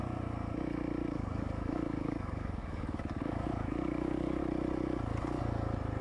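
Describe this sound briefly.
A 450 cc four-stroke dirt bike's engine running steadily while riding.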